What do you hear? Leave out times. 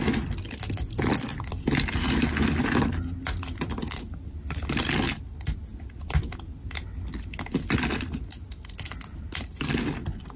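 Dry green soap crumbling and snapping between the fingers: a dense, irregular run of small crisp crunches and clicks.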